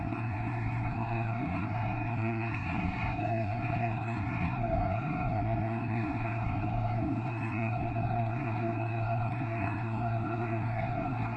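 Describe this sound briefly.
Snapper Pro SS100 36-inch stand-on mower running steadily while mowing grass. The engine's hum carries a steady high whine that wavers slightly in pitch.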